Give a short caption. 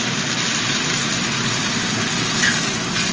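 Sliced bottle gourd sizzling as it is stir-fried in hot oil in a wok, with a metal spatula scraping and clicking against the pan.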